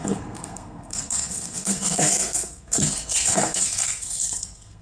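Dry papery onion skin crackling and rustling as it is peeled off by hand, in several short crinkly spells from about a second in.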